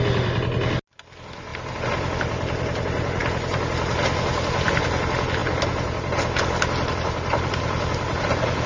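Engine of a forest cable crane running steadily with a low hum, with scattered faint ticks over it. About half a second in, the sound cuts out abruptly, then fades back up.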